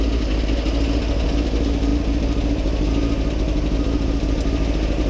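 Honda CB600F Hornet's 600 cc inline-four engine running at steady revs, a constant hum over low rumble, with no revving.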